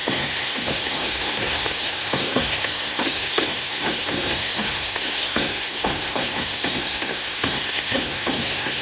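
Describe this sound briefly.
Chopped onions, carrots and green beans sautéing in hot oil in a non-stick pan, a steady sizzle. A wooden spatula stirs them.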